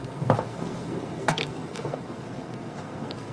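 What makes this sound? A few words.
sizzling food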